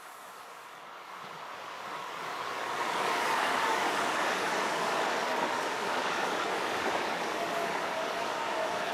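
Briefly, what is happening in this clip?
ICE 3 high-speed electric train passing through at speed.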